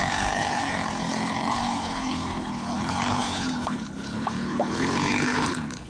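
ATV engine revving hard while the machine churns through a deep mud pit, its pitch rising and falling as the throttle is worked. There are a few short, high chirps about three and a half to four and a half seconds in, and the engine falls away about five and a half seconds in.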